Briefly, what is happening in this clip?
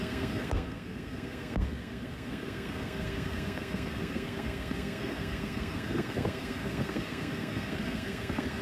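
Fireworks popping and crackling over a steady boat-engine hum: two sharp bangs early on.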